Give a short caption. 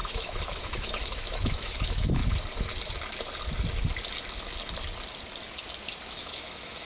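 Water trickling and pouring steadily, with a few low rumbles now and then.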